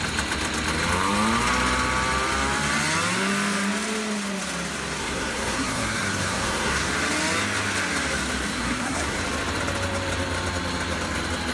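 1979 Yamaha Enticer 340 snowmobile's two-stroke engine running on the bench. It idles, is revved up with the throttle to a peak about three seconds in and let back down, gets a shorter blip about seven seconds in, then settles to a steady idle.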